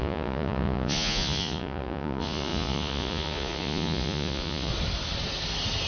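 Heavy truck diesel engine running steadily, with a burst of air hiss about a second in that lasts about a second.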